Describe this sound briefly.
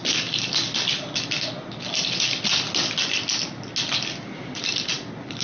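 A purple wand-toy ball batted and dragged about by kittens, making repeated bursts of rapid clicking rattle.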